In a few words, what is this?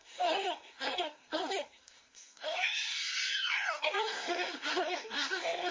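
baby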